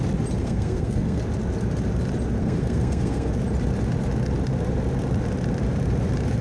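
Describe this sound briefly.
Steady road and engine noise heard from inside the cabin of a vehicle driving along a paved highway, an even low rumble and hiss with no change.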